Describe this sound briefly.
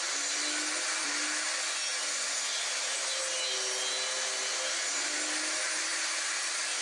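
Table saw running and cutting slots into a pine board held upright in a tenoning jig, with the blade's pitch dipping and recovering as it takes the load of the cut.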